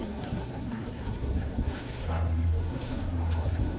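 Background chatter of people talking over a busy noise bed, with a steady low hum coming in a little past halfway.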